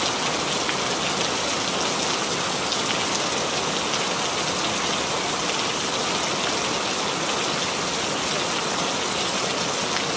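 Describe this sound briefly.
Steady rain falling: an even hiss dotted with countless small drop ticks, holding the same level throughout.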